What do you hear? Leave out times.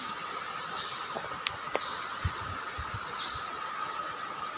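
Birds calling over and over with short, downward-sweeping chirps, over a steady high insect drone.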